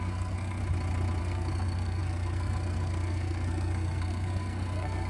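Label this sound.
backhoe loader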